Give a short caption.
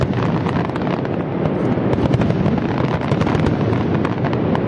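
Fireworks display: aerial shells bursting one after another with no break. Many sharp bangs and crackles run together into a dense, steady volley.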